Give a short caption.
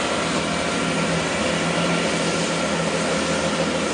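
Class 166 diesel multiple unit's underfloor Perkins diesel engines running under power as the train pulls out, a steady drone with a strong low hum.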